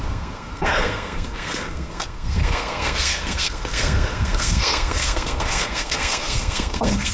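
Footsteps on cobblestone paving at a walking pace: irregular steps and scuffs.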